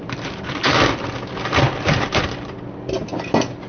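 Kitchen handling noise as a plastic zip-top bag and a disposable aluminium pan are moved on the counter: a rustle about a second in, then several sharp clicks and taps.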